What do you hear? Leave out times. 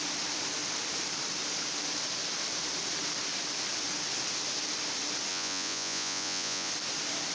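Steady rush of water spraying and splashing from the fountains and spray features of an indoor pool area, with a low steady hum underneath.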